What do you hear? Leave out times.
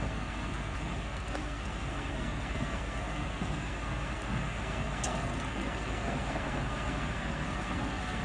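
The V12 diesel engine of a TU2 narrow-gauge diesel locomotive running loud and steady as the locomotive draws slowly up close, with a few sharp clicks.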